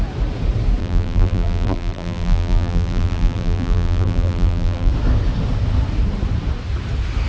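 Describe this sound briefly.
Wind buffeting the camera microphone on the open deck of a paddle steamer under way.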